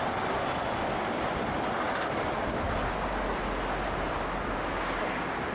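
Boeing 767 jet engines on the landing roll, heard as a steady rushing noise mixed with strong gusty wind on the microphone, with a brief louder hiss about two seconds in.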